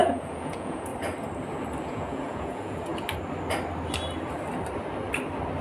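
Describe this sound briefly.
Eating sounds: chewing and tearing fried chicken by hand, scattered small clicks and smacks over a steady background hiss.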